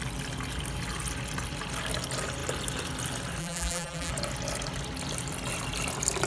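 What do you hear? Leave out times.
Water poured from a glass carafe into the plastic water reservoir of a drip coffee maker, a steady trickling pour.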